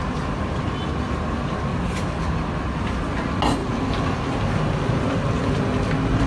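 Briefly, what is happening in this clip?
Kitchen dish handling.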